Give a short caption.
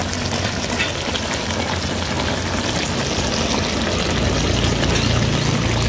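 Jackfruit in coconut milk simmering in a wok: a faint, steady bubbling hiss.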